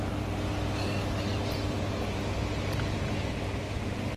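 Steady low rumble of water flowing below a hydroelectric dam, with a faint steady hum and a few faint bird chirps. The rumble drops away just before the end.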